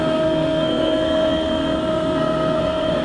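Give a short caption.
Hitachi M12VC 2¼ hp router, serving as the spindle of a rack-and-pinion CNC router, running flat out at 24,000 RPM during an air cut with no material being cut.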